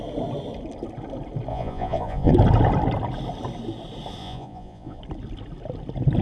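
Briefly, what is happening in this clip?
Scuba diver breathing through a regulator, recorded underwater.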